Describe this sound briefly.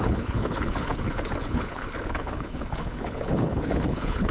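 Wind buffeting the microphone and tyres rumbling over a dirt trail as a mountain bike is ridden fast downhill, with small clicks and knocks from bumps.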